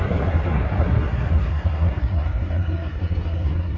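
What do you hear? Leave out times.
Jet airliner engine noise, a loud, steady rumble that slowly fades, hard to place and seeming to come from behind.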